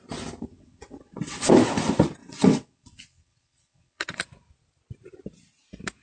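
Household objects being handled and set down: a sharp knock about one and a half seconds in with a brief rustle, a second knock a second later, then a few light clicks.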